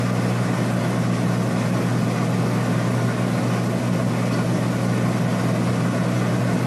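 Steady low hum with an even hiss from the reef aquarium's running equipment.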